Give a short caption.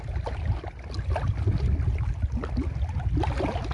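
Small waves lapping and splashing irregularly against shore rocks, with a steady low wind rumble on the microphone.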